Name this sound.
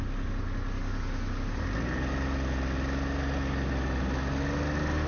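snowmobile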